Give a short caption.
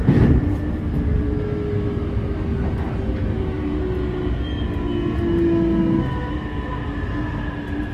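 JR East E531 series electric train heard from inside a motor car while braking to a stop. Several whining tones from the traction motors and inverter fall slowly in pitch as the train slows to a standstill, over a steady rumble of wheels on rail.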